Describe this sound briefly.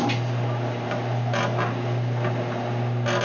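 Utensils clink and knock against a bowl.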